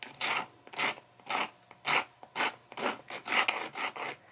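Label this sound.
knife scraping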